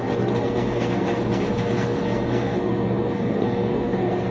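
Bathroom exhaust fan running with a steady hum made of several constant low tones, with faint swishing of a shaving brush working lather over the face.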